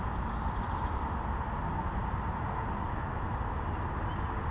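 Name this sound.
bird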